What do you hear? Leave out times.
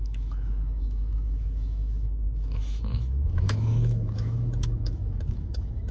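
Jeep Grand Cherokee SRT's V8 heard from inside the cabin, idling with a low steady hum.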